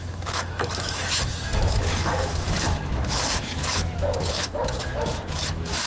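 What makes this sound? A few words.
spatula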